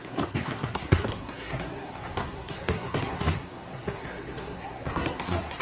A group of tap dancers were practising in the rotunda. They stood in a circle and took turns to improvise, while a bubble man made huge bubbles nearby that children tried to burst.